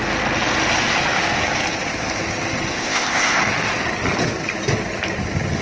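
Hyundai light truck's engine idling, with wind noise on the microphone. Two sharp knocks about four and a half seconds in.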